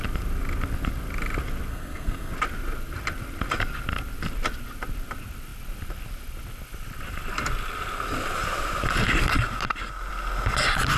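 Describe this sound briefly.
Alpine coaster sled's wheels running along its tubular steel rail: a steady low rumble with a faint whine and occasional clicks.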